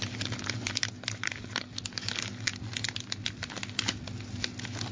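Foil blind-bag and plastic packaging crinkling as it is handled: a dense run of small crackles over a low steady hum.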